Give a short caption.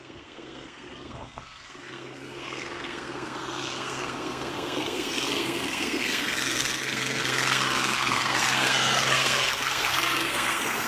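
A convoy of tractors driving past, their diesel engines droning steadily with tyre noise from the wet road. The sound grows louder as the lead tractors come up and pass, with a falling sweep as each one goes by.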